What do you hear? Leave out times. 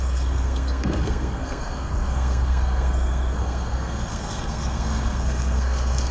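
Steady low rumble of wind and handling noise on the microphone while a baitcasting rod and reel are worked from a kayak.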